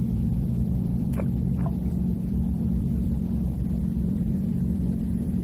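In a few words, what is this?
rumble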